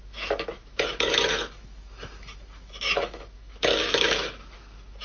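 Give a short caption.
Water splashing in irregular bursts.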